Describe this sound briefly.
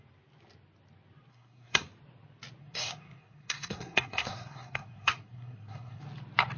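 Steel utensils clinking and knocking: a steel mesh strainer and spoon tapping against a steel mixer-grinder jar and bowl as boiled spinach is tipped and pushed into the jar. The knocks come irregularly, a dozen or so, over a faint low hum.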